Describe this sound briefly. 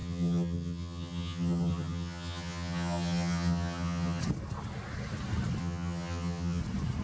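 Long diesel-hauled express train of passenger coaches rolling past at a distance: a steady low rumble that goes on without a break.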